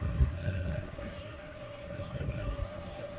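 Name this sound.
RC airplane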